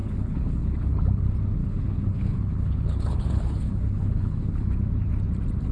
鹽埕區沙地里, Kaohsiung City - In the dock
In the dock